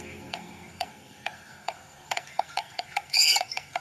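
Sharp clock-like ticking, about two ticks a second, that quickens after about two seconds, with a brief high warbling chirp about three and a half seconds in.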